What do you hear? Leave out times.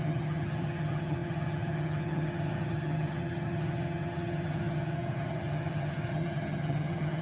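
Heavy-equipment engine running steadily at constant speed, a continuous hum of low tones with no change in pitch.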